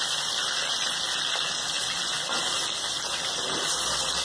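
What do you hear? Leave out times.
Masala-coated fish pieces shallow-frying in hot oil in a kadhai on a low flame: a steady sizzle of bubbling oil.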